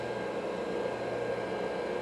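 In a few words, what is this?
valve grinder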